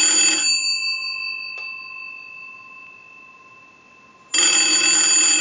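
The twin gongs of a Western Electric 250W wall telephone ring on an incoming ring signal from a line analyzer, in the on-off cadence of a phone call. The ringing stops about half a second in and the bells ring out as it fades. After a pause of a few seconds the next ring starts about four seconds in.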